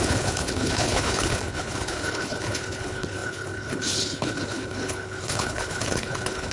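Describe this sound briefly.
A flock of domestic pigeons cooing while they feed.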